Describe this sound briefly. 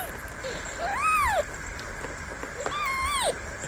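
Newborn kitten mewing over and over.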